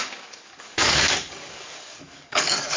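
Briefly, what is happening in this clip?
Steel flat-bar offcuts clanking and scraping against one another in a plastic basket as they are pulled out and sorted by hand, in a string of short clattering bursts with pauses between.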